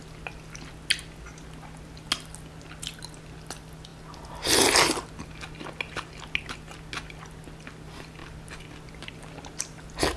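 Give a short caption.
Close-miked eating of cold bean-soup noodles (kongguksu).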